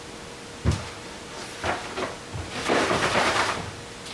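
Someone walking into a room: a low knock about a second in, then footsteps and the rustle of a jacket and a carried bag, loudest about three seconds in.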